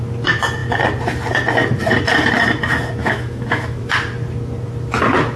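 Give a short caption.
Makeup containers and compacts clicking and clattering against each other as they are rummaged through.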